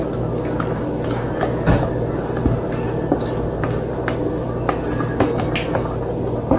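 Scattered light clicks and taps of a spatula scraping thick corn batter out of a plastic blender jar into a mixing bowl, with a sharper knock near the end, over a faint steady hum.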